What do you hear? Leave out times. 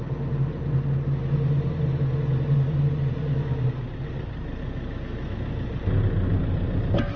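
Compact tractor engine running as the tractor moves up to a set of pallet forks.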